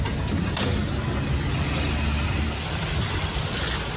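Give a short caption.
City bus engine rumbling inside the cabin.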